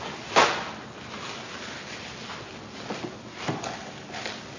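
Kitchen handling knocks: one sharp knock about half a second in, then a few lighter knocks as a casserole dish is picked up off the counter.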